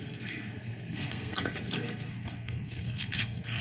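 A few light, sharp clicks and ticks over a low steady hum.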